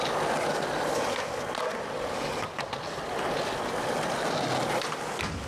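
Skateboard wheels rolling on a smooth concrete floor, a steady rolling hiss, broken by a few sharp clicks and knocks from the board, the loudest about five seconds in.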